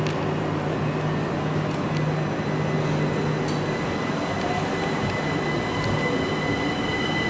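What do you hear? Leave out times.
12-car Southern class 377 Electrostar electric multiple unit pulling away.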